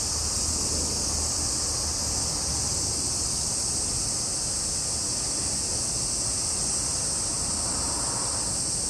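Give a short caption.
Steady, high-pitched shrill of a summer insect chorus, unbroken throughout, over a faint low rumble.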